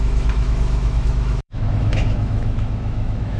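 Steady low mechanical hum, cut off for an instant a little under one and a half seconds in and then resuming.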